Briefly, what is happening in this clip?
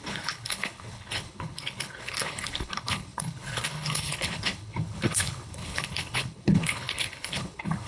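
Clear slime being worked and squished by hand, giving irregular wet clicks and pops.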